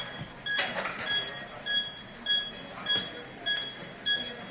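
Resuscitation device's CPR metronome giving short, evenly spaced beeps at a little under two a second, pacing chest compressions at about a hundred per minute. Two sharp clicks from equipment being handled come about a second in and just past three seconds.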